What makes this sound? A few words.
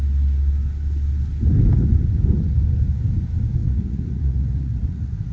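wind noise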